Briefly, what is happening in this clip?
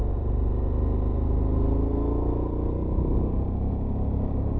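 KTM 1290 Super Adventure S V-twin motorcycle under way, with a steady low rumble.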